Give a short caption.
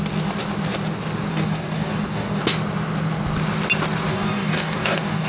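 Outdoor field sound with a steady low hum and scattered clicks.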